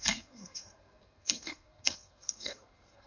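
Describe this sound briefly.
Large tailor's scissors snipping thread ends and trimming the edge of folded fabric at the sewing machine: a string of irregular sharp snips and clicks with soft fabric handling between them.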